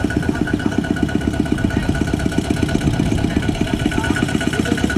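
Single-cylinder diesel engine of a two-wheel walking tractor running steadily with a fast, even putter.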